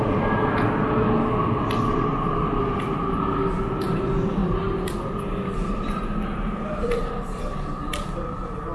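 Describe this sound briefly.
An Elizabeth line Class 345 train pulling out of an underground platform.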